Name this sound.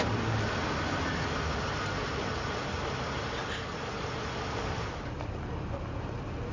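car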